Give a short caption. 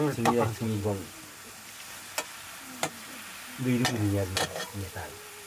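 Metal ladle stirring vegetables frying in an iron karahi, with sharp clicks of the ladle against the pan over a low, steady sizzle.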